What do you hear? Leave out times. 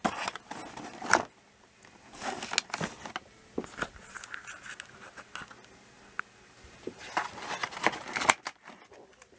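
Hands unboxing a Plarail toy-train rail kit.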